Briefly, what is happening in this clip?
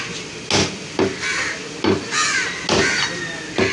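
A heavy butcher's cleaver chopping through mutton ribs onto a wooden chopping block.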